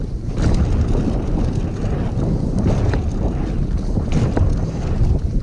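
Wind rushing over the microphone while riding an electric mountain bike down a rough trail, with scattered knocks and rattles from the bike over the ground.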